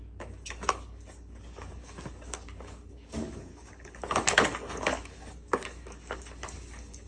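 Hard plastic parts of a Can-Am Maverick X3 front clip clicking and knocking as the side trim pieces are worked loose by hand. A quick cluster of sharp clicks about four and a half seconds in is the loudest, with single clicks before and after.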